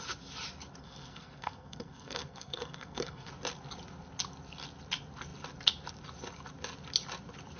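Fried chicken being bitten and chewed close to the microphone, with a scatter of short, soft crunches.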